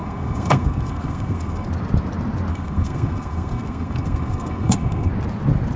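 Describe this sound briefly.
Hands handling crochet work and stuffing fiberfill into it, giving faint rustling and scattered small clicks and taps.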